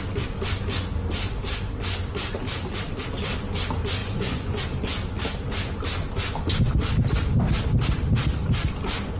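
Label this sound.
spray bottle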